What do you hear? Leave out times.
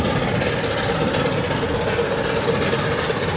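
Streamlined LNER A4 Pacific steam locomotive working a passenger train.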